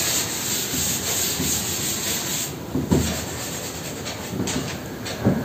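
Chalk being wiped off a blackboard in rubbing strokes, a scraping hiss that fades about two and a half seconds in, followed by two soft knocks.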